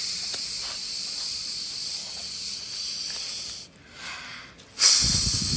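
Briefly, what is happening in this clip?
Oil sizzling in a frying pan: a steady high hiss broken by a few short pauses.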